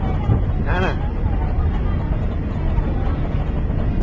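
Steady low rumble of a passenger ferry under way, mixed with wind on the open deck, with a short high voice about a second in.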